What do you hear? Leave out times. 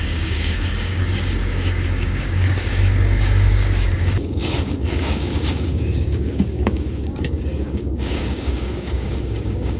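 Outdoor background: a steady low rumble with a faint haze and a few light clicks.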